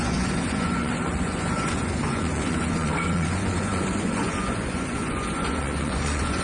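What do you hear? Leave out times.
A reversing alarm on heavy site machinery beeping over and over, over a steady low engine rumble and general yard noise.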